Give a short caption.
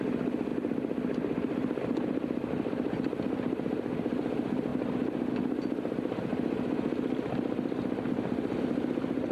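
Boat engine running steadily with a fast, even pulsing throb that does not change.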